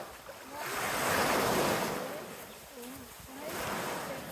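Small waves washing onto a sandy beach, the surf swelling and fading twice.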